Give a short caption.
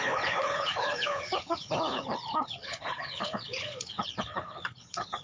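Chickens calling.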